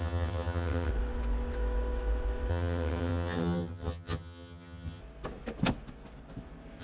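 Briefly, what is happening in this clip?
An engine running steadily with a deep rumble and a fixed hum.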